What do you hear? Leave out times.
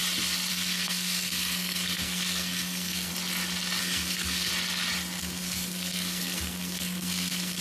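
Kailan leaves sizzling in hot oil in a nonstick wok as they are stir-fried with a silicone spatula, with a few light clicks of the spatula against the pan.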